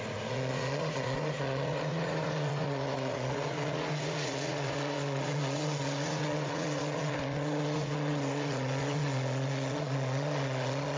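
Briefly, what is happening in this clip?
Ursus 1201 farm tractor's diesel engine under full load pulling a weight-transfer sled.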